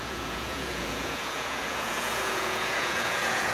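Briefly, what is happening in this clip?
Steady road and engine noise of a moving car.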